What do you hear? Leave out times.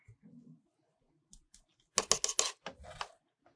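Metal tongs clicking and scraping as frozen rolled ice cream is lifted and pushed into a paper cup, the rolls rubbing against the cup's sides. Short spells of scraping and sharp clicks come with pauses between.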